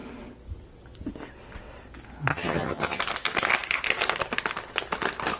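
Crinkling and rustling of a drop cloth being handled and spread out under the work, a few light clicks at first, then a dense crackling from about two and a half seconds in.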